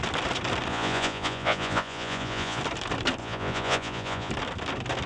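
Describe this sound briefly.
Hail and rain pelting a car's roof and windshield, heard from inside the cabin.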